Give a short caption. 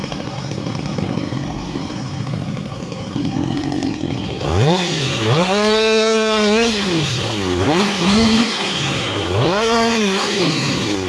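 Husqvarna 560XP two-stroke chainsaw cutting into a standing tree trunk. It runs in three long spells at full throttle, each broken by brief drops in revs, and settles back to idle between them.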